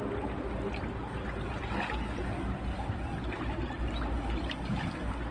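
Steady low rumble and hiss with faint sloshing of water as a person wades through a shallow canal.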